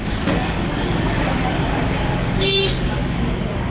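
Mahindra Scorpio's engine idling with a steady low rumble, with a sharp click about half a second in and a brief pitched sound just before three seconds.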